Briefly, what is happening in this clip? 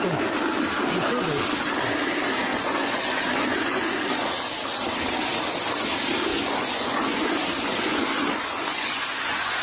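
Unshelled peanuts being stirred and scrubbed in a tub of muddy water: a steady rush of water with irregular sloshing as the shells rub against each other to loosen the soil.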